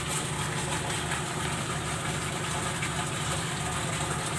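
An engine idling steadily, with a regular low throb.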